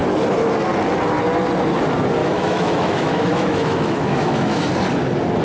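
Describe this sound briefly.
360 sprint car engines running hard at racing speed, a loud steady engine noise whose pitch keeps rising and falling.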